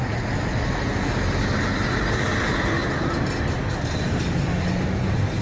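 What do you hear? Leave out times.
Steady road traffic noise from a city street.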